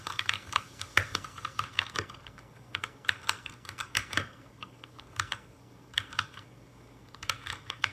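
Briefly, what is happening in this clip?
Fast, continuous typing on a Royal Kludge RK61 60% mechanical keyboard: a rapid clatter of key presses.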